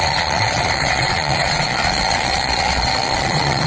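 Pickup truck's engine idling steadily, a low, even hum.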